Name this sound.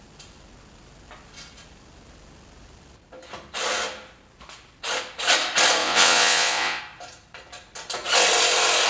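power drill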